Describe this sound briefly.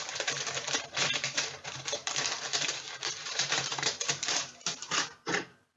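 Trading cards being handled and slid into plastic card sleeves.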